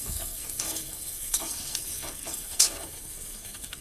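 Oil sizzling steadily in a wok on a gas stove while a spoon stirs a mustard paste in a small bowl, the spoon clicking against the bowl a few times, most sharply near the end.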